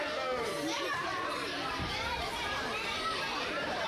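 Wrestling audience calling out and shouting, many overlapping voices with children's among them.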